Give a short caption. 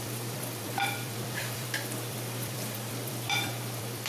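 Battered lion's mane mushroom pieces sizzling in hot olive oil in a cast iron skillet. A metal spatula clinks against the pan several times as pieces are lifted out.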